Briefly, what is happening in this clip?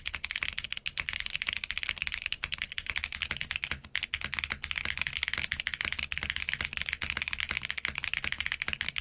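Fast, continuous typing on an Arc60 mechanical keyboard with a POM plate and EMT v2 switches: a dense, steady stream of key clacks.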